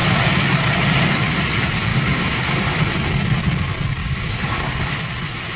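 Starship SN6 prototype's single Raptor rocket engine firing in flight: a steady rushing noise with a low rumble underneath, slowly growing fainter.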